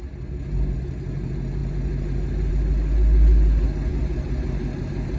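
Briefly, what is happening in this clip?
Shelby Mustang GT350's 5.2-litre flat-plane-crank V8 exhaust.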